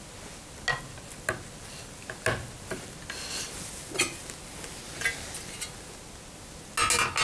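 Small metal clicks and taps as a metal cover plate is handled and fitted onto a glass-door lock body: a few scattered single clicks, then a rapid run of louder clicks near the end as the cover is pressed onto the lock.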